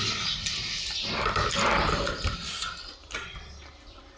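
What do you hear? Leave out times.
Person eating rice by hand: soft clicks of fingers working the rice on a plate.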